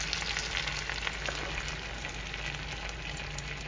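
Spinach frying in a nonstick pan as egg whites are poured in: a steady sizzle with many small crackles, growing a little quieter over the few seconds.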